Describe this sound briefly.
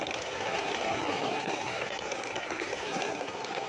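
Rain falling on a plastic sheet close overhead, a dense run of fine drop clicks over a steady hiss.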